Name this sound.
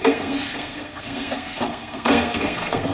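ladle and pan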